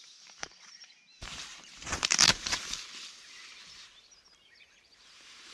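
Tent door zip being pulled open with a rough rasp, along with the rustle of the tent's nylon fabric, loudest between about one and a half and three seconds in.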